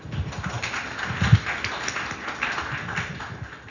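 Audience applauding: many irregular hand claps at the close of a lecture.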